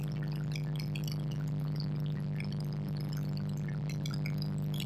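Small single-engine airplane's engine and propeller running steadily in flight, heard from inside the cockpit as an even, unchanging hum.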